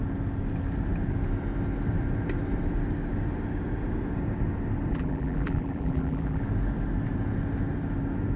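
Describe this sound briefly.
Steady road and engine noise heard from inside a moving car: a low rumble with a faint, even engine drone.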